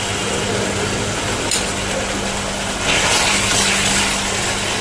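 Ginger-garlic paste in oil and water sizzling and bubbling in a non-stick pan, with a single sharp click about one and a half seconds in. From about three seconds in a spatula stirs and scrapes through the mixture as the spices are fried in.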